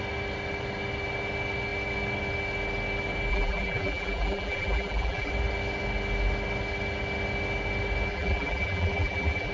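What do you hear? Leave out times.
Mini milling machine running with a steady high whine from the spindle drive while an end mill cuts an arc in metal plate, with a low, uneven rumble from the cut and the turning rotary table.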